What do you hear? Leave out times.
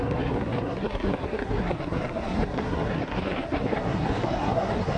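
Strong wind buffeting the microphone over the steady rush of breaking surf.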